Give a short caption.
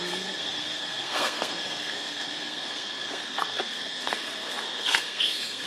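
Outdoor insects droning steadily at two high pitches.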